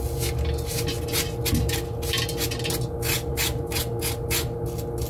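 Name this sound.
spoon scraping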